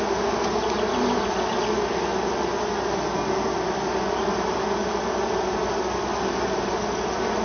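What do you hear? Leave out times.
Steady buzzing of many honey bees flying in and out of a hive entrance.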